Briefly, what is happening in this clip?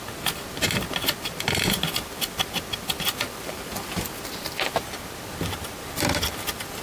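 Metal putty knife scraping and clicking against pine as it spreads and presses wood filler into knots, in short irregular strokes.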